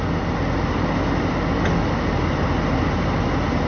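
Steady low rumble of outdoor background noise picked up by a phone's microphone, with a faint click about two seconds in.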